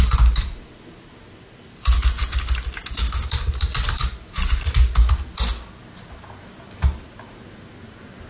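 Typing on a computer keyboard: a few keystrokes, a short pause, then a fast run of keystrokes lasting several seconds as a terminal command is typed, and one last single key press after a lull.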